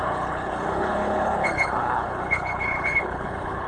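Motor scooter's small engine running steadily while it is ridden, with wind and road noise on the microphone. A few short high chirps sound about the middle.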